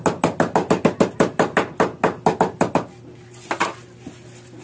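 Kitchen knife chopping rapidly on a cutting board, about six chops a second, stopping about two and a half seconds in; one more knock follows about a second later.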